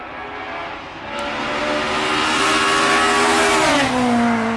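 Rally car engine at high revs growing louder as it approaches, the engine note dropping sharply about four seconds in.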